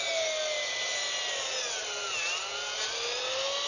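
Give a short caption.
Bosch PROFACTOR 18V Surgeon 12-inch glide miter saw's cordless brushless motor spinning up with a soft start and cutting through a 2x12, its whine sagging in pitch as the blade loads in the wood and recovering.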